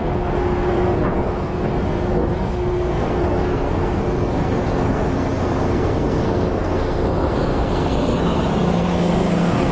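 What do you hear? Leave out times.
Ferry engine running steadily underway: a loud, even mechanical hum with a few held low tones.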